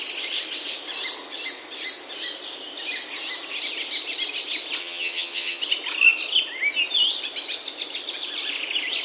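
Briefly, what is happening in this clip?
Small songbirds chirping and singing in a dense, overlapping chorus of quick high calls that runs on without a break. No pigeon cooing is heard.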